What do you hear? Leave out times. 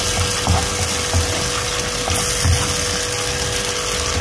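Diced tomatoes frying in olive oil in a nonstick pan with a steady sizzle, as tomato sauce goes in and the mixture is stirred, with soft knocks and scrapes of the spatula against the pan.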